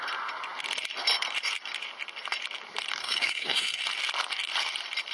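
Handling noise: clothing rubbing and scraping against a phone's microphone as it is carried, with irregular crackles and clicks.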